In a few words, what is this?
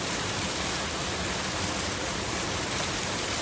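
river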